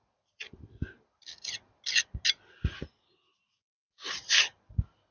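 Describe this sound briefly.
Small steel pointing trowel working cement mortar into brick joints: a string of short, irregular scrapes of steel on mortar and brick, with pauses between strokes and a few dull taps.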